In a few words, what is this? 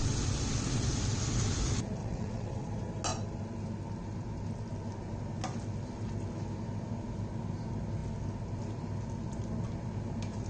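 frying meat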